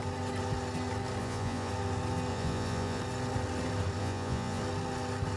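Valtra A93 diesel tractor running steadily while driving an Agrimaster KP2600 flail mower through its PTO shaft, the rotor cutting grass in a continuous mechanical din with a few steady whining tones.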